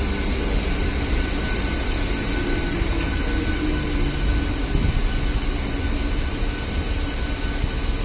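Inside an MMTS electric suburban train (EMU) in motion: a steady low rumble of wheels and running gear, with a faint steady high tone over it.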